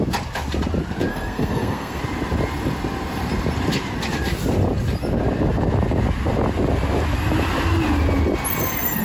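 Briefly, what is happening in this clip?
Automated side-loader garbage truck's diesel engine revving up and down as it drives the hydraulic arm, with a whine that rises and falls again and again. Knocks and bangs of plastic wheelie bins being lifted, shaken out and set down are heard at several points.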